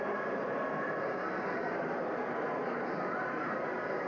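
Steady, indistinct chatter of many people in a large hall.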